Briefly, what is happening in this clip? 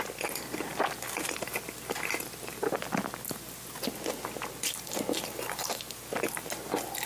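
Close-miked biting and chewing of butter-fried daifuku mochi, with many short wet mouth clicks and crackles that come irregularly throughout.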